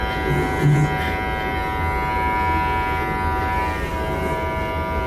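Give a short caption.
Electric pet hair clippers running with a steady buzzing hum as they shave a Welsh Corgi's coat down close.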